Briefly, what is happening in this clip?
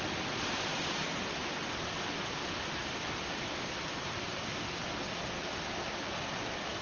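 Aquarama Stargate S4 rollover car wash running over a car: a steady loud rushing noise.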